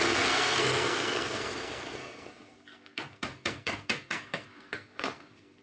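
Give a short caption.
Electric hand mixer running with its wire beaters whipping a thick cream-and-mascarpone mixture.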